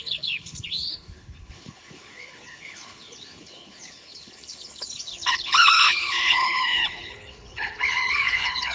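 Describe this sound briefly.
A rooster crowing.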